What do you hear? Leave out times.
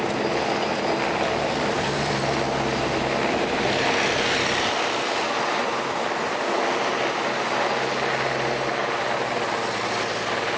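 Steady drone of a helicopter overhead, mixed with the engines of race motorcycles passing.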